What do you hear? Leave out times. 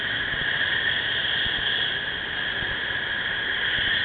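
Steady, even hiss of riding noise picked up by a motorcycle-mounted camera's microphone in traffic. No distinct engine note or separate event stands out.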